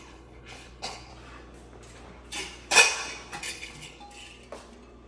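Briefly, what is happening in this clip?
Steel pressure cooker being opened by hand: its metal lid clanks and clinks against the pot as it is worked free and lifted out.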